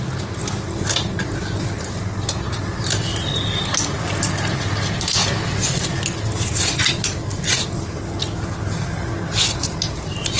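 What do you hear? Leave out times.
Kitchen knife splitting a small tilapia open along its backbone on a wooden chopping block: irregular soft scrapes and sharp ticks as the blade cuts along the bones and meets the board.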